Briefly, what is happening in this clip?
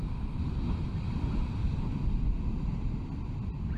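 Ocean surf breaking and washing over jetty rocks, with wind buffeting the microphone.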